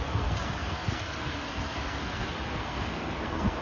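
Steady outdoor background noise: wind on the microphone over a low rumble of road traffic.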